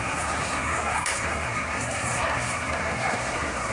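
Indistinct chatter of many voices from a milling crowd, over a steady low hum.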